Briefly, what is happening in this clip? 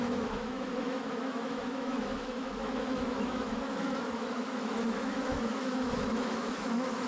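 Many honeybees buzzing in flight at the hive entrance during orientation flights, a steady busy hum of many wings.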